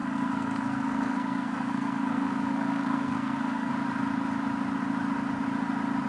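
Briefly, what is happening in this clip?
Orion V CNG transit bus running steadily.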